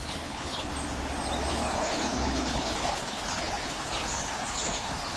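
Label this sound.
birds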